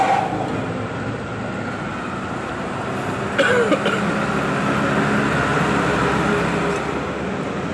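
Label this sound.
traffic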